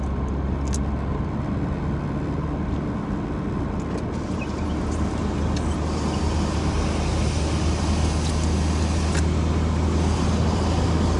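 Car engine and road noise inside the cabin while driving: a steady low drone, with a hiss that builds about five and a half seconds in and fades near the end, where the low drone also drops away.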